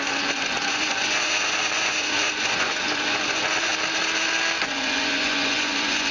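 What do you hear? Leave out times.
Legends race car's Yamaha motorcycle four-cylinder engine running hard at high revs, heard from inside the cabin over wind and road noise.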